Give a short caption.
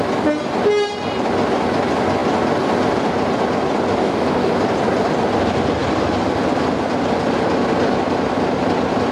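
Class 33 diesel locomotive's Sulzer eight-cylinder engine running steadily, heard close up from the side of the loco.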